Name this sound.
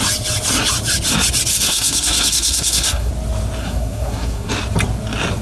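hands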